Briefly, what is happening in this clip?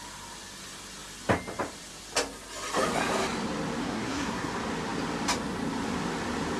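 Cooking at a gas stove with a wok of bubbling sauce.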